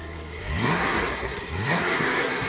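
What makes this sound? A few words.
car engine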